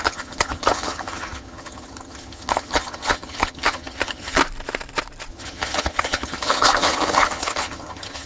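Plastic bubble wrap crinkling and crackling as it is cut with scissors and pulled open by hand: a run of many small sharp crackles, busiest near the end.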